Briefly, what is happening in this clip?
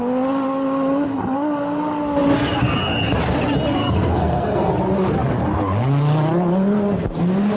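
Group B rally car engines revving hard and rising and falling in pitch through repeated gear changes as the cars are driven flat out on the stage.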